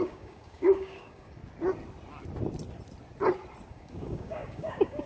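Dog barking during rough play: four single barks spaced about a second apart, then a quick run of shorter, higher yips near the end.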